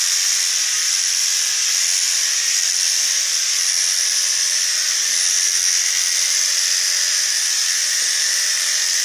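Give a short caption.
Electric dog grooming clippers running steadily as they clip a Yorkshire Terrier's coat, a constant high buzz that doesn't change.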